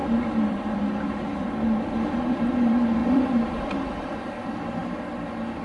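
Winter storm wind blowing steadily, with a low wavering tone rising and falling over the rush of air. It swells about three seconds in, then eases a little.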